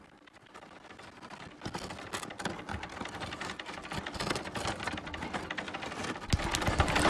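Rapid clattering of a hamster running in a wooden-runged exercise wheel. It fades in and grows steadily louder, with a sudden step up in loudness about two-thirds of the way through.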